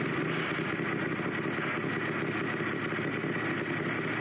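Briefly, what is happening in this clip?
Vintage motorcycle engine running and being revved, its pitch rising and falling several times.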